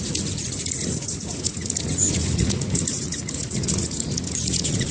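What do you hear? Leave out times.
A crowd of hummingbirds at feeders: dense, high-pitched chipping and twittering with many short ticks, over the low whir of their wings.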